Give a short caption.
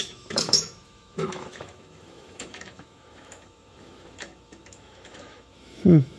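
Light clicks and rattles of furnace control wires and their crimped spade terminals being handled.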